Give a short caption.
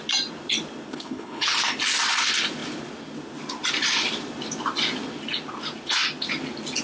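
Close-miked eating mouth sounds: irregular wet clicks and smacks.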